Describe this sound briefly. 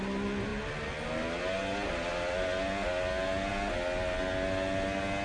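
2015 Lotus E23 Formula One car's Mercedes 1.6-litre turbocharged V6, heard onboard, accelerating hard out of a slow corner. The engine note climbs steadily and drops back at each of four quick upshifts, from third gear up to seventh.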